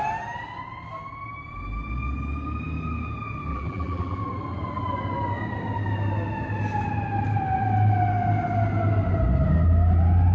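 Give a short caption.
Fire apparatus siren wailing in one slow cycle.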